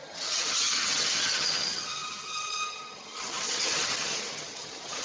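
Loud air hissing from a heavy vehicle's air brakes in two long surges, with a high squeal near the end of the first. A third surge begins just before the end.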